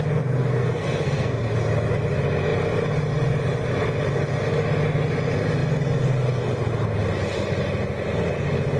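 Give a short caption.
Diamond Z 1260 tub grinder running under load as it grinds round cotton bales.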